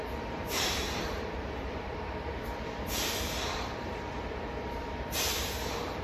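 A man's forceful breaths out during single-leg glute bridges, three short hissing exhalations about two seconds apart, one with each explosive hip lift.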